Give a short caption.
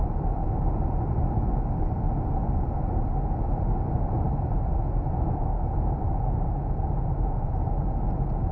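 Steady in-cabin noise of an Opel Insignia Country Tourer, with its 2.0-litre four-cylinder biturbo diesel, cruising at motorway speed of around 130 to 165 km/h: an even rumble of tyres, wind and engine.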